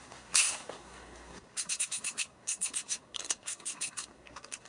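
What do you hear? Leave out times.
Ratchet wrench working the bolt at the bottom of a Honda SH300i front fork leg.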